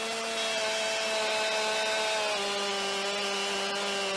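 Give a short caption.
Stihl MS 261 C petrol chainsaw, a single-cylinder two-stroke, running at full throttle through one long cut in a big log, its pitch dipping and recovering a little as the chain loads up in the wood.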